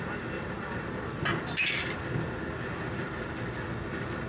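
Two sharp metal knocks close together about a second in, over a steady low machine hum.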